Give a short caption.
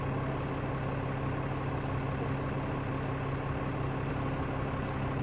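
Crane's diesel engine running steadily at a constant speed, a low even hum that does not change.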